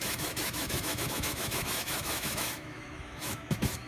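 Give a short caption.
A 120-grit sanding block rubbed quickly back and forth over a styrofoam cooler, sanding paper labels off the foam in rapid, even strokes.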